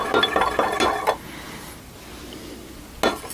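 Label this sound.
stirring spoon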